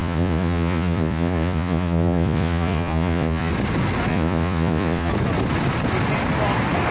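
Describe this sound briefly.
Steady wind rushing over the microphone of a camera carried on a moving road bike, mixed with road noise.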